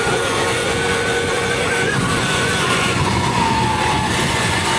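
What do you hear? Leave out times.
Electric dirt bike under way.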